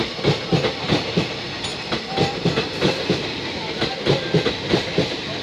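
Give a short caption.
Wheels of a passing Indian Railways express's passenger coaches running close alongside, clacking over the rail joints in repeated groups.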